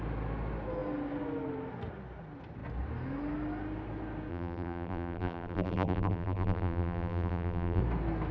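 JCB 3CX backhoe loader's four-cylinder diesel engine working, heard from the cab: the revs dip about one and a half seconds in and build back up, and a few sharp metallic clanks come around five and a half seconds in.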